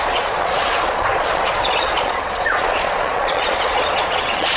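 Steady outdoor hiss with a few faint bird chirps.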